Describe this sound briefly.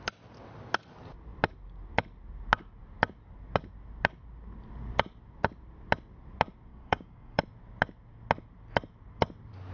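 A lightweight titanium dive knife (Wenoka Big Squeeze) chopping into a split log on a stump.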